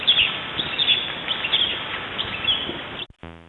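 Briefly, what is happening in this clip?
Birds chirping and twittering in quick short calls over a steady outdoor hiss.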